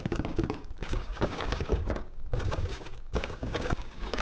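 A cardboard shipping box being torn open by hand: packing tape and cardboard flaps ripping and crackling in a rapid, irregular run, with plastic wrap rustling near the end.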